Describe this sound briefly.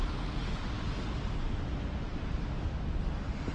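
Steady outdoor city noise, with a low rumble of distant traffic.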